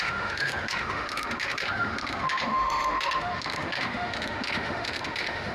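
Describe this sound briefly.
Ford 4600 tractor running and driving a tube-well turbine pump through its PTO shaft, with a rapid, irregular clatter.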